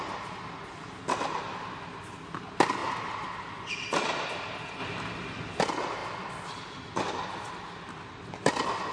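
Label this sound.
tennis ball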